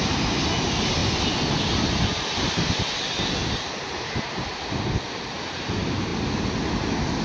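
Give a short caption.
Heavy surf from a rough sea.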